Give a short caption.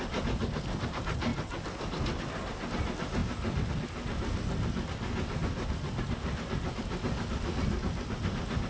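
Model railway locomotive running along the track, heard close up: a steady rumbling rattle from its motor and wheels, with rapid fine clicking over the rails.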